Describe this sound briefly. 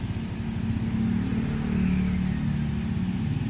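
Spray gun hissing steadily as it lays on a coat of urethane red paint, with a high whistle over a low rumble.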